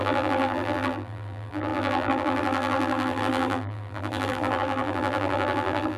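A chisel cutting a spinning olive-wood pen blank on a wood lathe, in three passes of about two seconds each with short breaks between them. A steady low hum runs underneath.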